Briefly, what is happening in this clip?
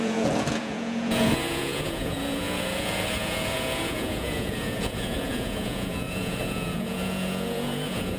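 Audi Quattro S1 Pikes Peak replica's turbocharged 2.3-litre five-cylinder engine at full throttle. Its note climbs through each gear and drops at every upshift. It is first heard from trackside as the car passes.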